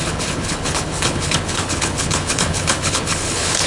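Folded paper crinkling and tapping as flour is shaken out of it into a glass bowl: a quick run of light crackles, several a second, with a louder rustle near the end.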